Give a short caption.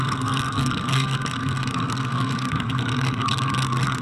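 Steady rolling noise of a bicycle ridden over packed snow, picked up by a camera mounted on the bike.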